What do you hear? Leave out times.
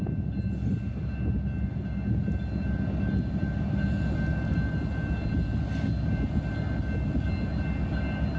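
BNSF diesel freight locomotives rumbling steadily as they approach.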